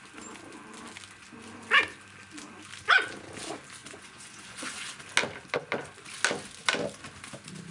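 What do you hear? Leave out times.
Three-week-old poodle puppies playing: short, sharp yips.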